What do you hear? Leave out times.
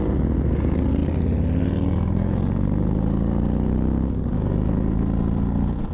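Harley-Davidson touring motorcycle's V-twin engine accelerating up through the gears.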